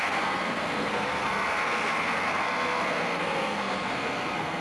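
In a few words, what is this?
bus engine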